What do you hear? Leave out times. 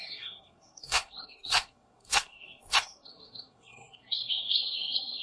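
Small birds chirping throughout.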